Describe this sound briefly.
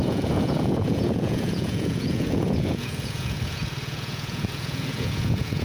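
Honda motor scooter running while riding along a street, a dense steady rumble of engine and riding noise.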